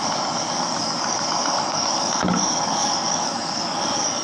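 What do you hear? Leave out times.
Single-burner camp stove hissing under a copper frying pan.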